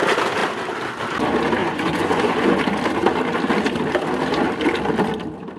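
Tap water pouring into a steel tray of snails as they are washed, with the shells clicking and scraping against each other and the tray. The noise quietens sharply near the end.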